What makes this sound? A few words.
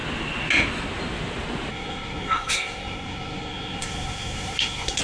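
frying food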